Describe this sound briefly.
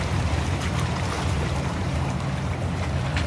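Steady low hum of a ship's diesel engine across harbour water, over a haze of water and light wind noise, with a few faint knocks.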